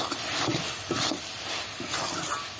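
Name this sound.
stirring spatula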